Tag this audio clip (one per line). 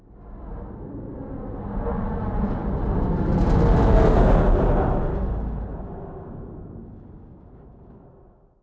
flyby
train
pass-by
woosh
vehicle
passby
whoosh
fly-by
sci-fi
passing
scifi
pass